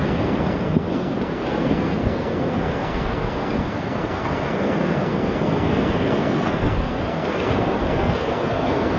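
Steady rush of whitewater rapids churning around a kayak.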